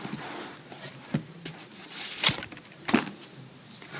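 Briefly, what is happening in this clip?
Sketchbook pages being turned by hand.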